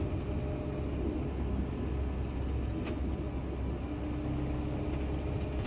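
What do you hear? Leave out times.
Dennis Dart SLF bus heard from inside while under way: its Cummins diesel engine and Allison automatic gearbox drone steadily.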